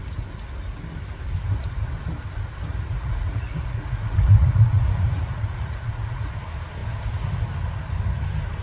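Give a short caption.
Steady rain falling on wet ground and leaves.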